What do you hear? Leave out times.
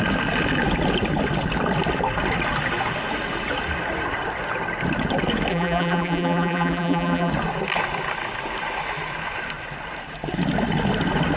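Scuba divers' breathing underwater, heard through an underwater camera housing.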